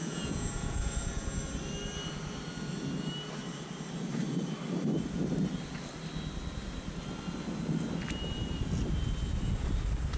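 Electric RC model warplanes, an FMS F4U Corsair with a brushless motor and an E-flite P-47, flying at a distance. Their motors and propellers give a thin high whine that comes and goes in short stretches as the planes manoeuvre.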